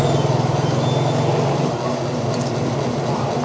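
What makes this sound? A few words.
motor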